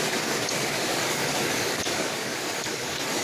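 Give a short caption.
Steady rushing of a stream.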